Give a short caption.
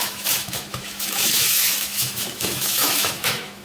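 Binding cane being pulled tight and wound around soaked willow bottom sticks.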